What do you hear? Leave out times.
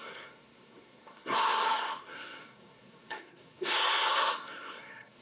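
A man breathing hard through a strained static hold, with about a dozen irregular sharp exhalations and gasps.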